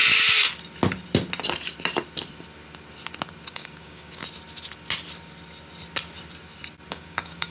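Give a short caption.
Cordless drill driving a twist bit into a wooden board: a few short trigger blips.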